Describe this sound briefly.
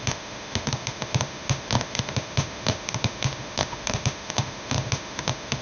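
Long natural fingernails tapping fast but lightly on the plastic lid of an Urban Decay Naked Smoky eyeshadow palette, in quick runs of sharp clicks, mixed with short, light scratches.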